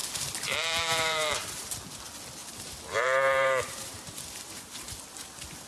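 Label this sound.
sheep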